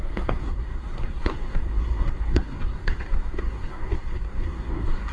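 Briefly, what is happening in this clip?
Wet mouth sounds of eating a soft, stretchy gel dessert off a wooden spoon: scattered short lip smacks and clicks.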